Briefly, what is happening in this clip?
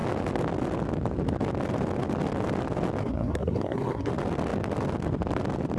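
Steady, unbroken rushing noise with most of its weight low down.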